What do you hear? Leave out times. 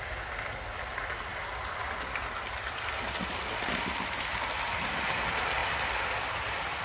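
Hornby OO gauge live steam model locomotive running on garden track.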